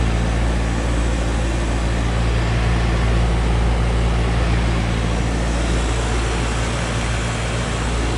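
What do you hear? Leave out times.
Heat pump outdoor units running in heat mode on a freezing morning.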